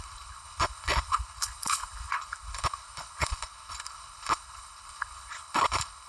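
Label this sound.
air rifle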